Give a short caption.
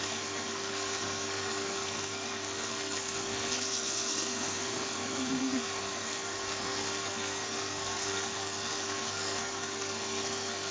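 Chinese mini lathe spinning up and running steadily with a high whine, as a carbide insert tool plunges into a brass bar to cut shallow decorative grooves.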